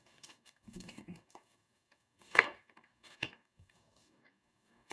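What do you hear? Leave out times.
Tarot cards being shuffled and drawn by hand: irregular light snaps and taps of card stock.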